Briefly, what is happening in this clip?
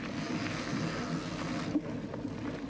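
Canyon Lux Trail mountain bike ridden along a forest trail, heard from the onboard camera: a steady rumble of tyres and wind on the microphone.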